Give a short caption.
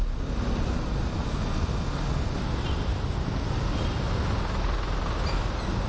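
Road traffic heard from a moving motorcycle on a wet road: a steady low rumble of engines and tyres among buses and trucks.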